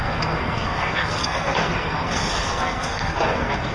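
Distant voices of players and spectators calling out across a lacrosse field, faint and brief, over a steady low outdoor rumble.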